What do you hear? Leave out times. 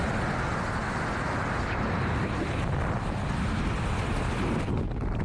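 Loud, steady rush of freefall wind buffeting a skydiver's helmet-camera microphone.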